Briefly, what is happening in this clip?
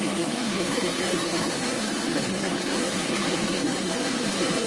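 A military band's snare drum roll, held at an even level without a break.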